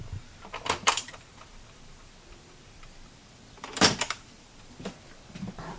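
Hard plastic cordless tools clicking and knocking as they are handled on a pegboard wall: two clicks about a second in and a sharper cluster about four seconds in.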